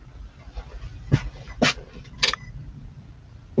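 About four short, sharp clicks spread unevenly over a few seconds, over a faint low hum.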